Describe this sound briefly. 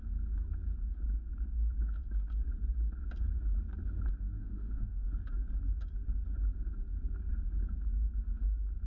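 Toyota Hilux four-wheel drive running at low speed over a rough track: a steady deep engine drone with a steady higher whine above it, and scattered clicks and rattles as the vehicle jolts over bumps.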